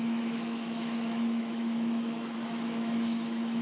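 Clay brick production line machinery running: a loud, steady mechanical hum with one strong low tone, from the electric gear motors and roller conveyors moving green bricks.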